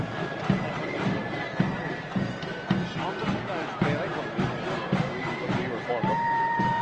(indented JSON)
{
  "title": "Donegall Pl, Belfast, UK - Northern Ireland Centennial Parade – May 28, 2022",
  "date": "2022-05-28 15:00:00",
  "description": "Due to the Covid-19 pandemic, the Northern Ireland Centennial Parade was delayed by one year. It was finally held on May 28, 2022, and hosted by The Grand Orange Lodge of Ireland. The parade featured around 130 bands and it began at the Stormont Estate, moving through to Belfast City Hall. This event marks the 100th birthday of Northern Ireland, with approximately 20,000 people in attendance. Recording is time-compressed to highlight a range of sounds from group gatherings, chants, whistles, bands, instruments, helicopters, vehicles, chatter, marching, drinking, and celebrating.",
  "latitude": "54.60",
  "longitude": "-5.93",
  "altitude": "14",
  "timezone": "Europe/London"
}